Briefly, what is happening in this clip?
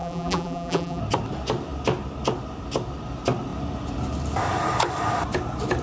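Cabbage being shredded with a large knife on a wooden chopping block.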